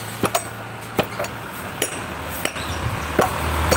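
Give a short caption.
Sharp metal clinks and taps, about a dozen at an uneven pace: a 19 mm socket on an extension bar being tapped down onto a new bearing to seat it in a Honda Vario's CVT pulley.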